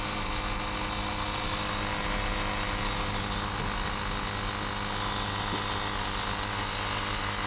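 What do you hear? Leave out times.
Bosch EasyPump cordless mini compressor running steadily with a high whine, pumping air into a rugby ball as the pressure builds.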